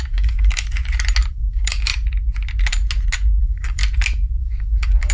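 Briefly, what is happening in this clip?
Small metal parts of a field-stripped pistol being handled with gloved fingers: an irregular run of short clicks and scratchy rustles, with a steady low hum underneath.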